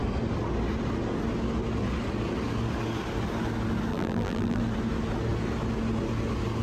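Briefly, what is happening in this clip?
New York City subway trains running through an underground station: a steady loud rumble of steel wheels on rail.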